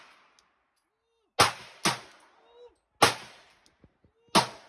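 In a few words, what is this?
pistol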